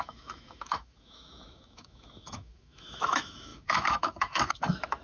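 Plastic Lego pieces clicking and scraping as cockpit panels of a Lego Tantive IV model are pressed back into place. There are a few scattered clicks, then a quick run of clicks in the last two seconds.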